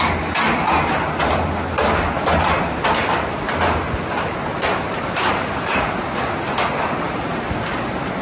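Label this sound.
footsteps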